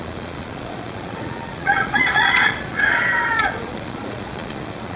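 A rooster crowing once about two seconds in: a few broken opening notes, then a long drawn-out final note that falls away at the end. Steady cricket chirring runs underneath.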